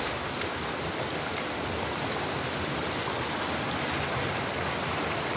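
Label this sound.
river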